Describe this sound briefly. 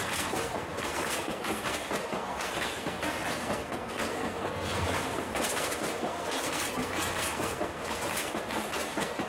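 Train wheels running over rail joints in a steady, rapid clickety-clack, the sound of a passenger train moving along the track.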